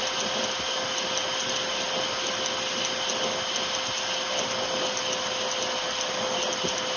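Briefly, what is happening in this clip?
Ender 5 Pro 3D printer converted to a ZeroG Mercury 1.1 printing a Benchy at high speed.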